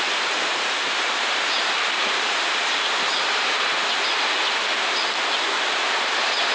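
Distant container freight train rolling slowly past, a steady even rolling noise with a few faint, short high squeaks.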